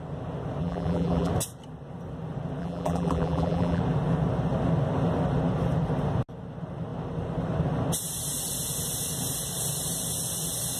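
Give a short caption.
Anest Iwata Classic Plus air spray gun hissing as it sprays paint.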